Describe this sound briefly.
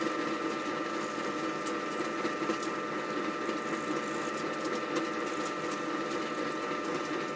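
Time-lapse sound of an engine block being scrubbed clean, played back fast: a dense, even chatter of rapid scrubbing and small clicks over a steady hum.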